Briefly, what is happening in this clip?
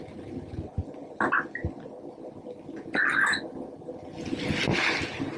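Soda being poured in small splashes from a plastic cup into plastic cups of water, with light knocks of the cups on the table.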